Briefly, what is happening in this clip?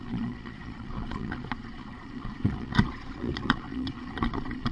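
Sailing dinghy under way: water washing against the hull, with frequent irregular sharp knocks and thumps from the boat and a steady low hum throughout.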